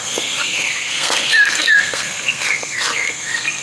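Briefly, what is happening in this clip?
Tropical rainforest ambience: a steady high-pitched insect drone.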